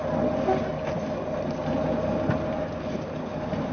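Engine of an eight-wheel-drive trial truck running under load as it crawls over rocks, a steady rumble with a steady whine over it and a few short knocks.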